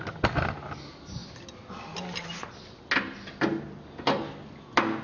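Sharp metal clinks and clanks from a socket and long wrench bar working the bolts of a car's underbody skid plate, about six separate knocks at uneven intervals.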